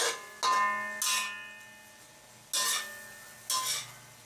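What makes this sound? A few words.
wok stir-frying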